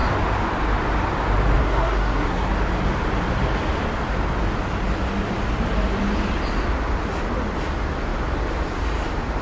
Zietenring, Wiesbaden, Deutschland - St. Elisabeth Kirche